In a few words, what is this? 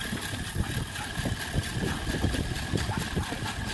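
wood lathe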